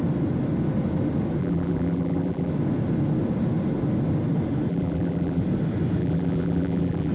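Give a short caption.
Steady cabin noise of a jet airliner in flight, heard from a window seat over the wing: an even, low rushing noise from the turbofan engines and the airflow.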